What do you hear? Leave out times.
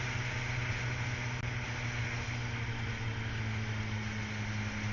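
A vehicle's engine running steadily at a constant pitch.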